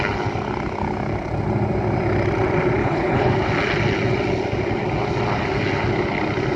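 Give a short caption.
Hughes 369HS light helicopter with an Allison 250 turboshaft engine running steadily, its main rotor beating as it hovers low and air-taxis.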